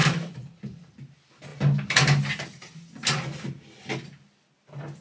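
Household items being handled in a small tiled bathroom: a handful of short knocks and rattles, like a cabinet door and things set down on a shelf.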